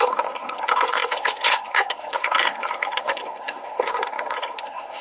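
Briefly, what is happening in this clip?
Light scattered taps and clicks of hands and a bar clamp on an MDF box.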